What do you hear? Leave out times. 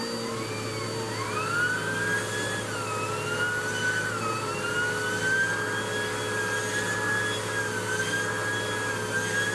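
Bagless upright vacuum cleaner running with its hose attachment on carpet, sucking up dried baking soda paste; the motor whine wavers up and down in pitch.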